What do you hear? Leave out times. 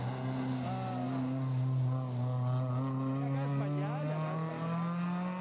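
Renault Clio hillclimb car's engine at full throttle, revving hard. The pitch climbs and drops again and again with gear changes and lifts for corners, and the sound changes abruptly a few times where the footage cuts.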